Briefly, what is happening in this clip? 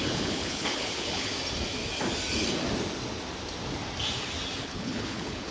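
Wind buffeting the microphone, a steady rumble and hiss with a few brief gusts.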